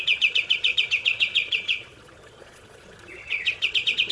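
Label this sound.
bulbul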